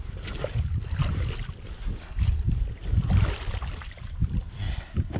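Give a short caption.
Hands splashing and swishing in shallow river water beside a kayak as muddy hands are rinsed, in irregular bursts, with wind buffeting the microphone.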